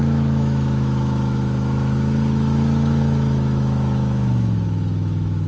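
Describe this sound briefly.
Dodge 1500 pickup engine running under load at steady revs while towing a car on a tow rope.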